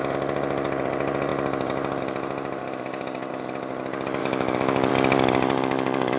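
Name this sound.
string trimmer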